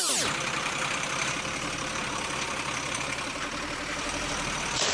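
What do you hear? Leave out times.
Steady truck-engine running sound.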